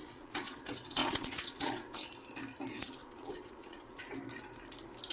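A metal spoon stirring cashews and raisins in a small steel kadai, clinking and scraping against the pan again and again, over a light sizzle of frying ghee.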